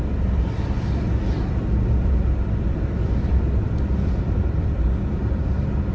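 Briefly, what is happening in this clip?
Steady road noise inside a car cruising at highway speed.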